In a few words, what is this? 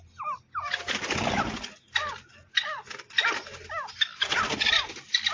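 francolin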